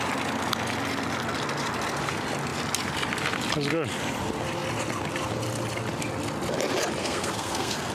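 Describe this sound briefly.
Steady outdoor road-traffic noise.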